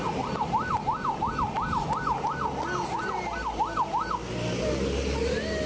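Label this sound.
fire truck siren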